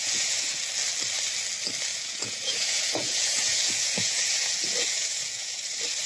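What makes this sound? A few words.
frying food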